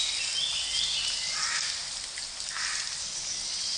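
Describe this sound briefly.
Birds singing, many overlapping chirps and short phrases, over a steady background hiss.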